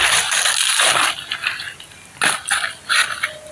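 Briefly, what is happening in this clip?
Irregular crunching and rustling of dry leaf litter and stiff plant leaves, in short noisy bursts.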